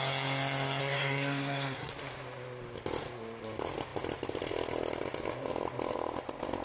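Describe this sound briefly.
Rally cars passing one after another at speed, each engine swelling in and fading away at high revs, its pitch stepping with quick gear changes. Between the first two passes there is a stretch of irregular crackling.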